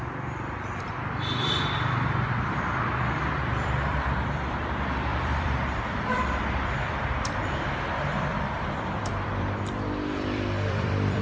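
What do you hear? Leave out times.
A motor engine running with a low, steady hum over a background hiss.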